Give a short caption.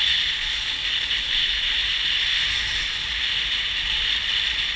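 Skis sliding and scraping over hard-packed snow on a downhill run, with wind rumbling on the microphone.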